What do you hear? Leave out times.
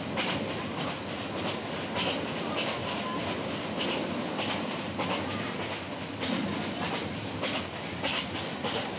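Passenger train running at speed, heard from a coach window: a steady rumble and rush of noise, with the wheels clacking sharply and unevenly over the rails.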